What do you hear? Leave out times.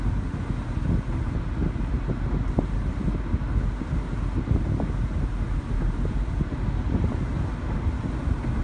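Steady low rumble of road and engine noise inside the cabin of a 2012 Nissan Sentra 2.0 driving at about 35 to 45 mph.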